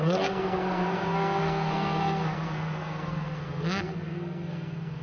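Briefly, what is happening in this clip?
High-performance car engines on a race circuit, accelerating hard as cars pass. The pitch climbs through each gear and drops back at every upshift, several times over.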